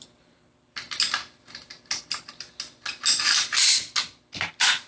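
Metal-on-metal clicks and clacks of an AR-15 pistol's upper receiver being fitted back onto its lower receiver: a quick series of sharp clicks starting about a second in, busiest about three to four seconds in.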